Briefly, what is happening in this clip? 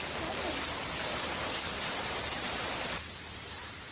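Stream water rushing and splashing as it pours off a small wooden water wheel into a stony channel, a steady hiss.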